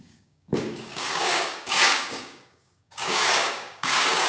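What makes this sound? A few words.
scraping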